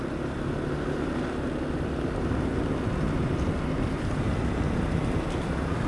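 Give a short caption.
Motor scooter being ridden at a steady 40 km/h or so on a wet road: a steady engine hum under wind and tyre noise.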